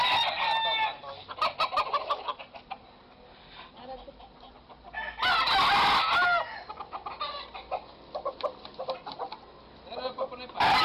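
Gamecocks crowing: three long crows, one at the start, one about five and a half seconds in and one near the end, with shorter clucks and calls in between.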